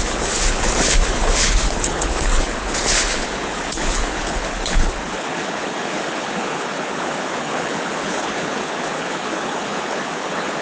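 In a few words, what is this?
stream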